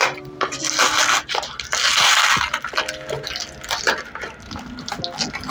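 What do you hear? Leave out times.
Plastic courier parcel sealed with packing tape being handled and pulled open: crinkling and crackling of plastic and tape.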